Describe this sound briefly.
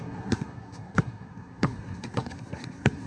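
Footsteps on a concrete sidewalk.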